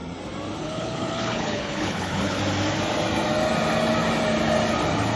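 Mahindra Bolero's engine revving under load as the SUV drives through deep mud, its tyres churning and flinging mud. The noise builds steadily to its loudest about five seconds in, then eases off near the end.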